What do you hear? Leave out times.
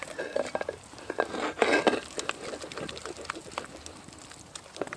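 A spatula stirring and scraping mashed potato around a frying pan, with soft scraping strokes and scattered small clicks.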